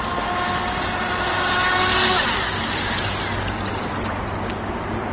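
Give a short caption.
Brushless electric motor of a radio-controlled speedboat whining steadily at speed.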